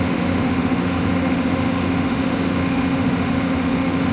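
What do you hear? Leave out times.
Hyundai excavator's diesel engine running steadily at close range as the machine works, a constant even drone with no rise or fall.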